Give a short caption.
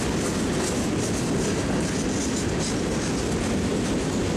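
Freight train's covered hopper cars rolling past: a steady, loud rumble of steel wheels on the rails with a running clickety-clack as the wheels cross rail joints.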